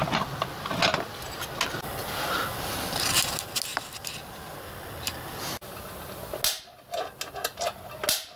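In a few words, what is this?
drill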